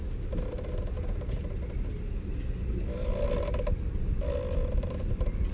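A rag rubbed over the bronze base of a dismantled Lewmar sailboat winch, squeaking in short strokes, over a steady low rumble.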